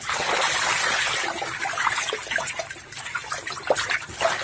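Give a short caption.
A dense crowd of climbing perch thrashing in shallow water: constant splashing and sloshing full of sharp little splashes.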